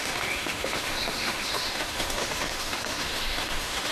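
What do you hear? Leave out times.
Small birds chirping in short calls, over scattered clicks and crackles.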